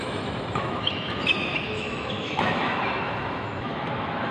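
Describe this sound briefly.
Echoing badminton-hall ambience between rallies: low voices in the background.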